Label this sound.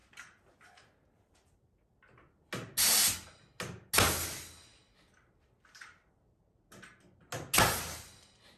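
wood knocking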